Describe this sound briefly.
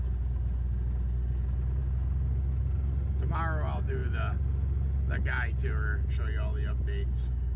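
A side-by-side buggy's engine running with a steady low drone as it drives along a dirt farm track.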